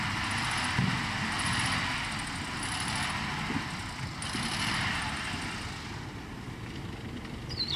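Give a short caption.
Dump truck's diesel engine running as it holds its bed tipped and the dirt load slides out.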